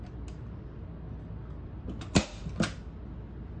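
Manual Arrow PowerShot staple gun firing a staple through fabric into the ottoman's wooden frame: one sharp snap about two and a half seconds in, followed half a second later by a second, quieter click.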